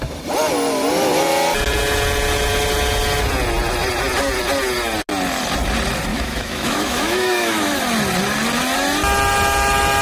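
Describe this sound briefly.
Onboard sound of Mercedes Formula 1 cars' turbocharged V6 hybrid engines at high revs, holding a steady high pitch on the straights and dropping through several downshifts before climbing again under acceleration.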